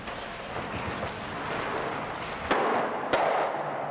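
A church congregation moving from standing to kneeling at wooden pews: a steady rustle and shuffle of people and clothing, with two sharp knocks near the end as kneelers go down.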